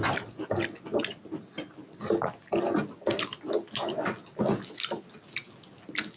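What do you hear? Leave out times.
Close-up eating sounds of a man chewing a mouthful of rice mixed with dal, eaten by hand.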